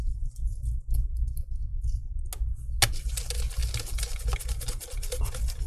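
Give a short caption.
Gloved hands handling the metal SSD bracket inside an open laptop: scattered small clicks and knocks, with two longer stretches of rustling handling noise. A steady low hum runs underneath.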